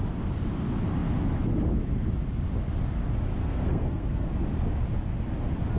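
Wind buffeting the microphone over the steady wash of breaking surf, with the rumble of the wind strongest in the bass.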